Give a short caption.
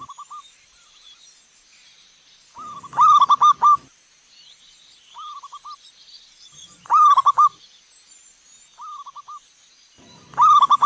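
Zebra dove (perkutut) cooing.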